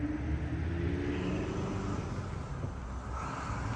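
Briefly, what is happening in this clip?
Cars driving past: a steady low rumble of engines and tyres.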